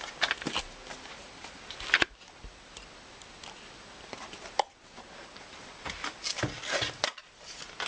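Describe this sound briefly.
A small cardboard box being handled and opened by hand: scattered rustles, taps and clicks of cardboard flaps and packaging.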